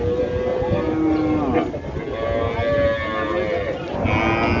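Cattle mooing: several long, drawn-out moos one after another, two of them overlapping in the first couple of seconds and a lower one near the end.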